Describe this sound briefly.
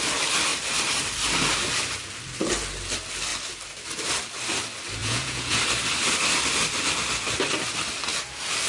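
Plastic bubble wrap crinkling and rustling as it is pulled off and handled, with an uneven crackle of small clicks.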